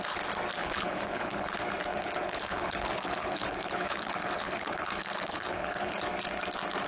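Thin clear plastic bag crinkling as fingers work a small plastic toy piece out of it: a continuous run of small crackles.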